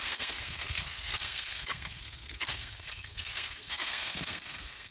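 Leaves and branches rustling and crackling as a tiger scrambles and hangs in a tree, with several short high-pitched chirps scattered through it.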